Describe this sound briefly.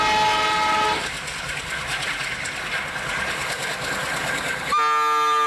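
Diesel locomotive's multi-tone horn sounding two long blasts.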